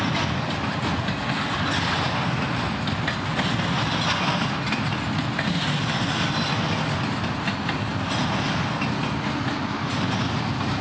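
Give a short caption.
Double-stack intermodal freight cars rolling past: a steady rumble of steel wheels on rail, with a regular clickety-clack as the wheel sets pass.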